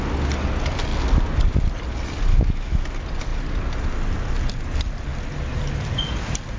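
Steady low rumble of tyres and wind from a bicycle rolling along a road, with a few light ticks.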